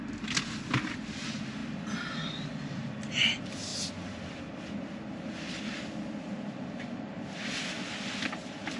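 Steady low rumble of background noise, with scattered light clicks and a few brief hisses.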